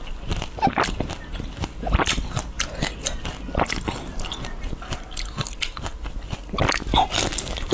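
Close-up biting and chewing of a small orange citrus fruit: scattered crisp crunches and wet mouth clicks, with a louder run of crunching bites near the end.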